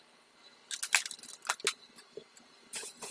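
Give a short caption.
Fabric being handled and laid out on a table.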